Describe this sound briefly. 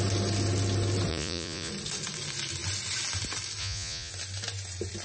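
Cumin seeds and chopped green chillies sizzling as they fry in hot oil in a stainless steel pan.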